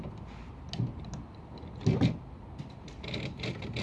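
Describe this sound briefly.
Knife blade trimming excess fiberglass screen mesh along a screen frame's spline, giving an irregular run of small crisp clicks and scratches as the fibers are cut.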